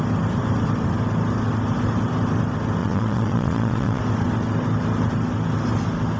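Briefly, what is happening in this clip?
Steady road and engine noise inside a car's cabin while cruising at highway speed, an unchanging low drone.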